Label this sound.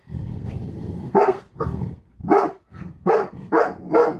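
dog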